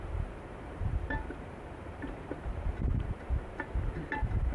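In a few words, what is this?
glassware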